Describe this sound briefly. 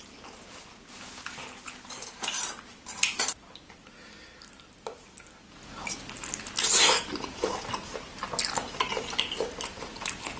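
Close-miked eating of spicy chicken noodles and meatballs: slurping noodles, biting and chewing wet, squishy mouthfuls, and a fork clinking and scraping against the bowl.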